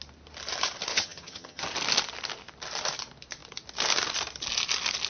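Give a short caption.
Clear plastic bags wrapped around plastic model-kit parts sprues crinkling as they are handled.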